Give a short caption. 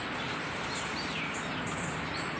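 Steady hiss of rain with many small birds chirping throughout.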